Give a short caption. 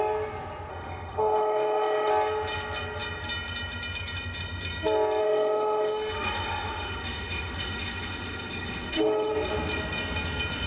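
Norfolk Southern 9057's Nathan K5LA five-chime air horn blowing a chord for a grade crossing as the diesel locomotive approaches: a run of long blasts.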